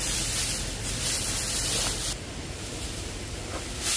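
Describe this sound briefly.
Dry harvested rice stalks rustling, with two short swishes of straw as sheaves are handled, over a steady low hiss.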